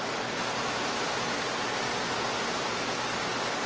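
A steady, even hiss and nothing else: room tone with recording noise.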